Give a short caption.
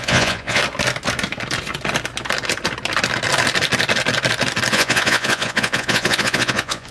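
Wooden chopsticks whisking runny tempura batter in a bowl, clicking fast against the bowl's sides in two spells with a short pause between them, as more flour is beaten in.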